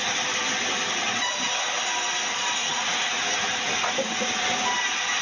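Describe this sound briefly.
Sawmill band saw cutting a sengon (albizia) log, squaring it into a beam: a loud, steady rush of noise from the blade running through the wood.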